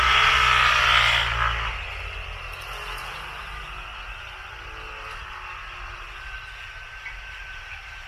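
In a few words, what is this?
vehicle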